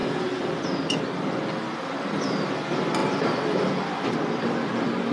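Steady background hum of a busy stall, with a few light clicks and clinks as a scraper cuts dough against a steel work table.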